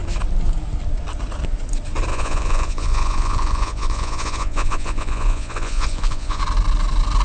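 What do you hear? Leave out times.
Graphite pencil scratching on drawing paper in many short sketching strokes.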